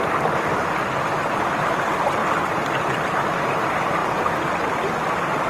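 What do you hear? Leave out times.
Steady rush of water in a mountain stream.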